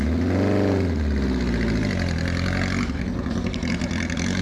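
Porsche 904 Carrera GTS engine running as the car drives slowly past. It is loud and steady, and its pitch rises and falls once, about half a second in, as it is revved.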